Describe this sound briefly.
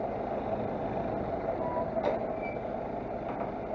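A vehicle engine running steadily.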